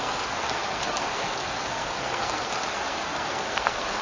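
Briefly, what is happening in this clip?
Steady rain falling.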